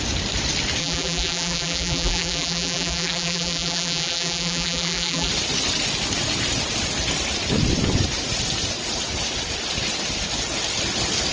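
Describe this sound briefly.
Heavy rain hissing steadily on pavement, with runoff water splashing down into a street storm drain grate.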